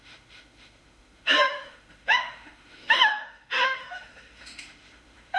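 A man coughing and gagging on a mouthful of dry cinnamon: about six short, harsh voiced bursts, starting about one and a half seconds in and coming roughly every three-quarters of a second.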